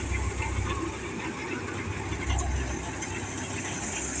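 Tractor-powered Guru Hindustan paddy thresher running steadily, its threshing noise over the low hum of the tractor engine that drives it, with a steady high hiss.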